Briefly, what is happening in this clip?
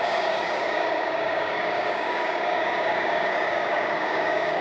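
Steady diesel-engine drone from the sound modules of 1:14 scale RC trucks, a continuous hum with a constant higher tone over it.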